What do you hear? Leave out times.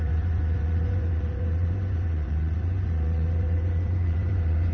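Diesel engines running steadily: a Swaraj tractor idling close by and an L&T-Komatsu excavator working as it loads soil into the tractor's trailer.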